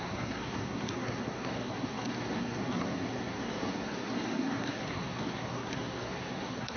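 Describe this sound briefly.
Small brook running in a narrow grassy channel.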